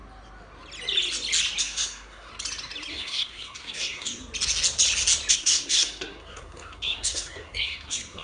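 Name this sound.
budgerigar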